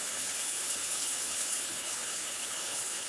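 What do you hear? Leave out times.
Hoover Nextra front-loading washing machine mid-cycle: a steady rush of water running into the machine.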